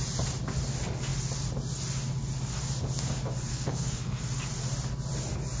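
Cloth wiping a whiteboard clean, a rhythmic rubbing hiss of about three strokes a second, over a steady low hum.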